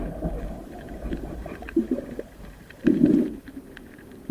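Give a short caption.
Underwater noise heard through a camera's waterproof housing.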